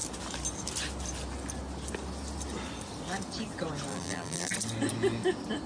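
Two puppies play-fighting: light metallic jingling clicks, like a collar tag, throughout, and low growling sounds from about three and a half seconds in.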